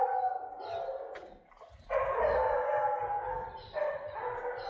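A dog howling: three long drawn-out cries, one after another.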